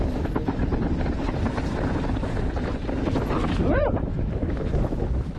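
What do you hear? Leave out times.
Wind noise on the camera microphone as a Specialized Kenevo SL mountain bike rolls down a narrow dirt trail, with tyres on dirt and rock and frequent knocks and rattles from the bike over bumps.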